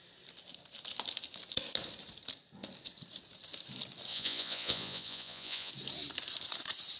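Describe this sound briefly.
Rustling and crinkling of cardboard, paper and plastic wrapping as a boxed sewing-machine motor is unpacked, with scattered small clicks and knocks.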